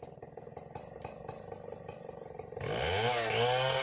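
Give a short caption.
Stihl 070 two-stroke chainsaw idling.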